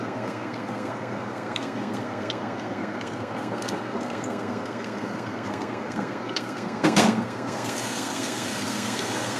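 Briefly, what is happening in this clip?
Siberian husky eating a raw chicken back from a stainless steel bowl: wet chewing and licking, with scattered clicks of teeth and bone against the metal bowl.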